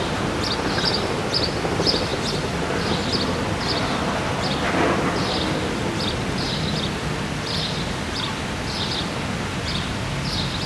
Holstenstraße, Kiel, Deutschland - Sunday morning in Kiel
Quiet Sunday morning in the pedestrian zone, shops are closed, some people passing by, a little traffic in a distance, birds (sparrows and gulls), distant church bells and 10 o'clock chimes of the town hall clock. Sony PCM-A10 recorder with xy microphone and furry windjammer.
Schleswig-Holstein, Deutschland, 30 May 2021